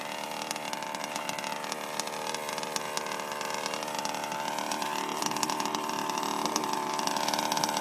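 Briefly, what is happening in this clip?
Small two-stroke 30.5 cc petrol engine of an HPI Baja 5T 1/5-scale RC truck running at a steady, high pitch, growing steadily louder as the truck comes closer.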